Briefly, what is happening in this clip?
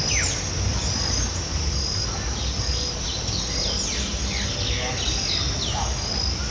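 Outdoor ambience of insects singing steadily at a high pitch.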